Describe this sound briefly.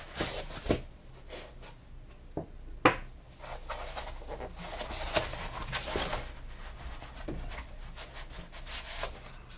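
A cardboard product box being opened and unpacked by hand: rustling and scraping of cardboard and paper packaging, with scattered sharp clicks and light knocks as pieces are lifted out and set down.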